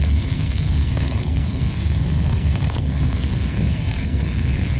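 Steady low hiss and rumble of background noise in a procedure room, with a few faint light ticks.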